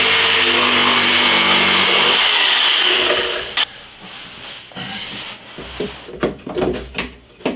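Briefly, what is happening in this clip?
Black & Decker jigsaw cutting an opening in the fascia, running steadily with a motor whine.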